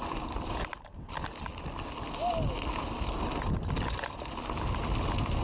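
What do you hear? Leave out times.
Mountain bike descending a gravel track at speed: wind buffeting the bike-mounted camera's microphone over the rumble and crunch of tyres on loose gravel.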